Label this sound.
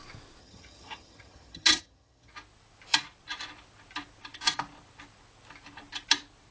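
metal clamps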